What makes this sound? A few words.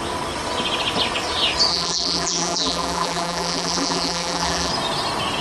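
songbird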